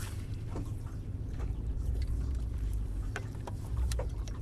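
A boat motor running with a steady low hum, with scattered light clicks and taps.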